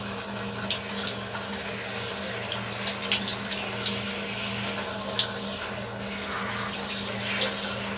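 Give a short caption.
Water spraying from a handheld shower hose and splashing over a person's body onto the floor, a steady hiss with frequent sharp splatters.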